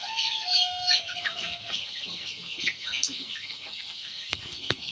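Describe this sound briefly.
A large flock of forty-day-old Golden Misri chicks cheeping and chirping together in a pen.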